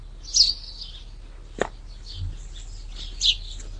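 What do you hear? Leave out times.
Small birds chirping and twittering on and off, faint and high-pitched.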